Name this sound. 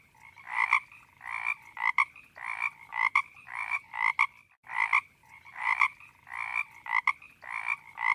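frog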